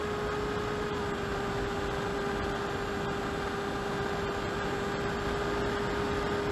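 Electric pusher motor and propeller of an AXN Floater-Jet foam FPV plane in cruise, picked up by the onboard camera: a steady drone with an even whine over hiss from the passing air.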